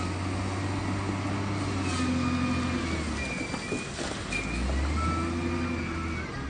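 SDLG wheel loader's diesel engine running under load as it pushes dirt and rock, its pitch dropping and rising again midway as the load changes, with a few sharp knocks.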